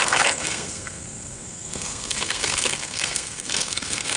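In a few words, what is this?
rustling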